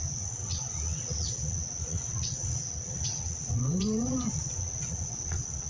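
A steady high-pitched insect chorus trilling continuously, over a low background rumble. About three and a half seconds in, a brief pitched call rises and then falls.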